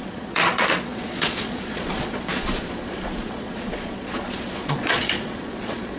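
Short clicks and clatters of a kitchen drawer and utensils, loudest just after the start and again about five seconds in, as a spatula is fetched, over a faint steady hiss.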